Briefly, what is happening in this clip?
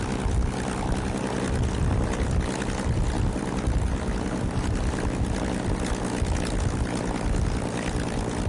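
Supermarine Seafire XVII's Rolls-Royce Griffon V12 engine being started: the propeller turns over with irregular pops and a brief whine.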